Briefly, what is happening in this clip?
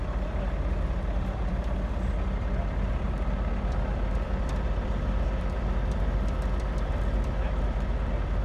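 Heavy truck's diesel engine running steadily, with a few faint clicks.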